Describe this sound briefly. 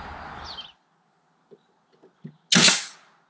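Nails being driven into soffit boards.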